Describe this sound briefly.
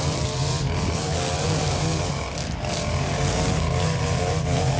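Gas-powered string trimmer running at high throttle, its engine pitch wavering up and down as the line cuts through tall, overgrown grass and weeds.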